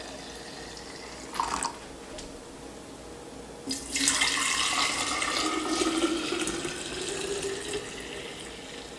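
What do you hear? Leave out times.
Herbal iced tea poured from a stainless steel bowl into a glass mason jar, the splashing rising slowly in pitch as the jar fills. It trails off, a clink follows.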